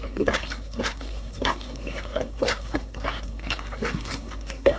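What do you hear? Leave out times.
Close-miked mouth sounds of eating lobster meat: chewing and biting, with many irregular wet clicks and crunches, over a steady faint low hum.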